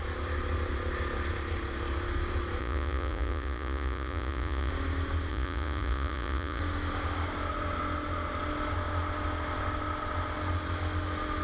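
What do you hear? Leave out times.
Go-kart engine heard from on board, its revs climbing and falling again and again as the kart goes through the corners. A heavy low rumble runs underneath.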